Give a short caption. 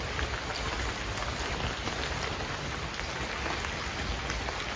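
Steady heavy rainfall with scattered drops ticking.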